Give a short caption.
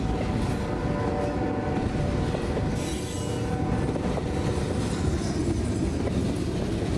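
Union Pacific 7772's Nathan K5HL five-chime air horn sounding in several long blasts.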